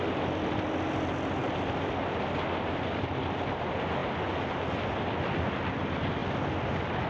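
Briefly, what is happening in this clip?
Steady rush of wind on the microphone and road noise from a moving vehicle.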